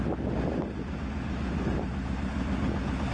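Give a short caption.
Low, steady engine hum of a large container ship under way as it passes close by.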